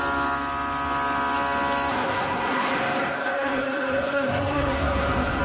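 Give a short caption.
CNC vertical machining centre milling a V-shaped punch: a steady whine of the spindle and cutter made of several pitched tones.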